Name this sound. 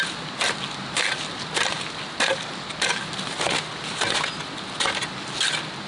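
striking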